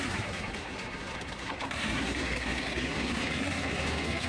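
Gloster Gladiator's supercharged Bristol Mercury nine-cylinder radial engine running on the ground, propeller turning, as it warms up before a power run. It grows louder about two seconds in and then holds steady.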